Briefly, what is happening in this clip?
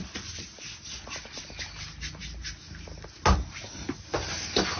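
Hands working bread dough: a run of soft pats and taps as dough is pressed and shaped on a cloth.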